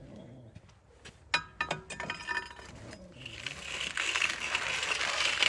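A wooden stick knocking a few times inside a brick wood-fired oven, then raking glowing embers across the oven floor with a rough, scratchy scraping that lasts about three seconds.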